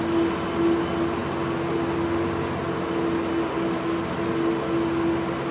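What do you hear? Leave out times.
Zamboni ice resurfacer running with a steady engine hum over an even hiss.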